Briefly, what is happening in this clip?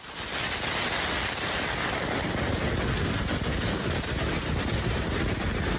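Strings of firecrackers going off.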